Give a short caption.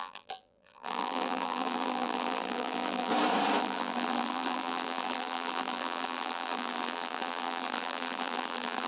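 Lionel MPC-era Illinois Central GP9 O-gauge diesel's electric motor and wheels running on the track while it pulls freight cars, a steady mechanical whir and rumble. A short burst of motor sound comes first.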